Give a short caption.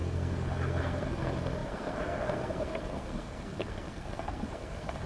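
Muffled underwater sound picked up through a GoPro's waterproof housing.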